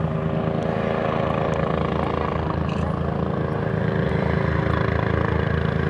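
Airbus EC145 twin-turbine helicopter flying low overhead on its approach to land: a steady, rapid rotor chop over an even turbine hum.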